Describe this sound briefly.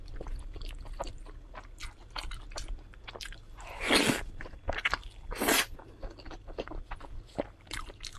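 Close-miked person eating: bites and chewing of soft, saucy rice noodle rolls and dumplings, with several louder wet bursts as mouthfuls are taken.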